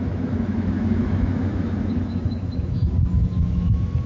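A low steady outdoor rumble, with irregular dull thumps starting about three seconds in, like footsteps on the wooden planks of a pier.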